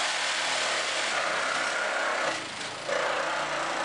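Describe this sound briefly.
Handheld power saw cutting into drywall and wood framing along a 2x4, chopping through the nails.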